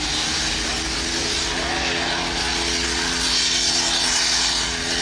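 Truck engine held at steady high revs during a burnout, with a hiss over it that swells briefly a little past the middle.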